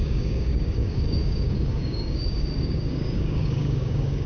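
Wind buffeting an action camera's microphone while cycling along a paved road, with tyre noise on the asphalt: a steady low rumble.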